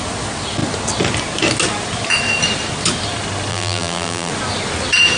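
Table knife scraping roasted bone marrow out of a split beef bone and spreading it on grilled bread, the blade clicking against the bone and toast. There are a few separate short clicks, some in quick pairs, and a brief high squeak twice.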